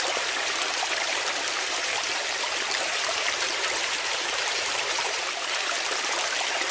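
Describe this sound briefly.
Shallow stream water running and splashing over rocks in a small cascade: a steady, even rush, bright and hissy, with little deep rumble.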